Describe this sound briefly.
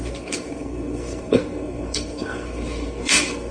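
Close-up eating sounds.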